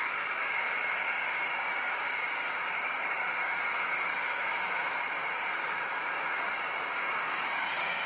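Twin-engine jet airliner's turbofan engines running steadily at taxi power, an even rush with a faint high whine.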